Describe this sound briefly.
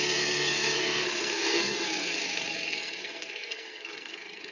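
Roadrunner hay squeeze's engine running.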